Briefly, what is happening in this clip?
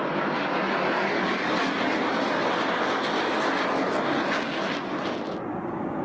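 Military jet aircraft flying overhead: a loud, steady engine roar.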